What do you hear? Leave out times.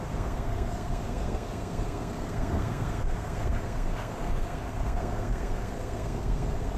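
Wind buffeting the microphone in uneven gusts over a steady faint hum.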